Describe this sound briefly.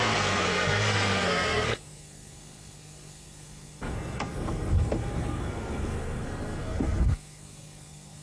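A car engine revving, its pitch rising and falling, in sections that start and stop abruptly, with quieter engine running between them.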